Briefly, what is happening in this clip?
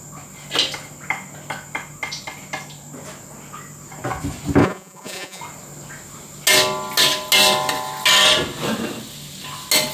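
Metal clanks of a utensil against a wok and pot, some ringing.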